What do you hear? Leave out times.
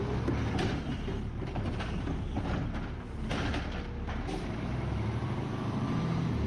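Peterbilt 520 side-loader garbage truck with a McNeilus AutoReach arm running while the arm grabs, lifts and dumps a cart. The engine revs up and down to drive the hydraulics, with repeated clanks and bangs of the cart and arm.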